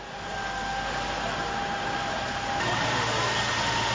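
Fire-truck pump and hose jet spraying water on a fire: a steady rushing noise with a faint steady whine over it. It swells in over the first second, and the whine shifts slightly higher near the end as a low hum joins.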